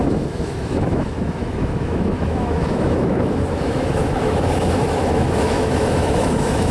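A pack of racing karts' small engines running hard together in a dense, steady buzz, growing a little louder from about four and a half seconds in as the karts come through the turn toward the microphone.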